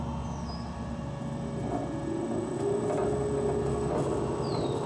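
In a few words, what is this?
drill press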